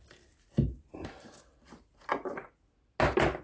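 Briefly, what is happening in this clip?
Scattered knocks and clatter of wooden-handled carving gouges and a metal oil tin being picked up and set down on a wooden workbench, with a brief cloth rustle.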